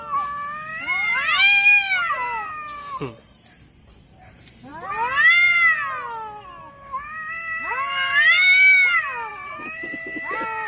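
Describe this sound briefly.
Two domestic cats caterwauling at each other in a territorial standoff before a fight: long, wavering yowls that rise and fall in pitch, one after another.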